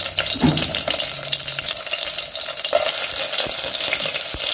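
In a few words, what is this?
cooking pot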